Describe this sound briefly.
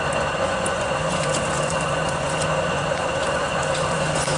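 Dead branches of a fallen pine snapping and crackling a few times as they are broken and pulled off by hand, over a steady background hum.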